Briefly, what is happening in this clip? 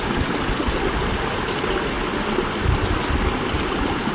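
Small waterfall pouring over rocks into a pond, a steady splashing rush of water.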